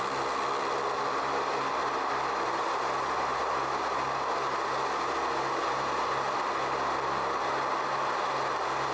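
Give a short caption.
Aircraft engines running loud and steady, with a hum of several steady tones over a broad rush of noise.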